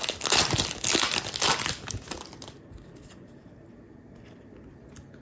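Foil wrapper of a hockey card pack being torn open and crinkled by hand, a dense crackling that stops a little over one and a half seconds in.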